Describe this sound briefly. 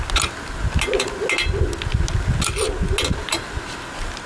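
Allen wrench clicking and clinking against a steel bolt and bracket as it is turned in short strokes, tightening the stabilizer clamp of a hand-crank laundry wringer.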